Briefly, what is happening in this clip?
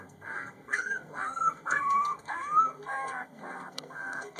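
Three-week-old puppies whimpering and squealing in short, high-pitched cries that bend up and down in pitch.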